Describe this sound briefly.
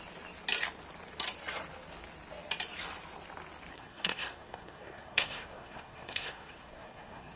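Metal spatula and spoon scraping and knocking against a large aluminium wok as chop suey vegetables are stirred and tossed: sharp clinks in irregular runs of strokes, over a steady low frying hiss.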